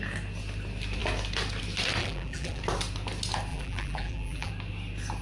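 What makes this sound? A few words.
puppy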